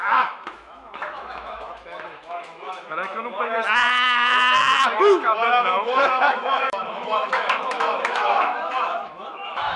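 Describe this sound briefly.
Men's voices talking and calling out over one another without clear words.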